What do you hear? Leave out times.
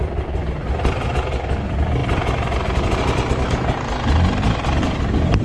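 Enduro motorcycle engine running under way.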